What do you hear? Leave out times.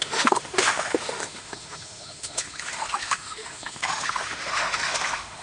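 Shallow muddy water splashing and sloshing irregularly as hands grope through it and into the mud to catch fish.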